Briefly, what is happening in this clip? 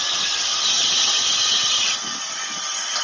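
Band saw running and cutting through a thick pine block along a curved line: a steady high whine with the hiss of the blade in the wood, and a pitched ringing that comes and goes.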